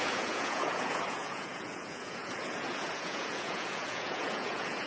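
Steady rushing of ocean surf, an even wash of noise without breaks or beats.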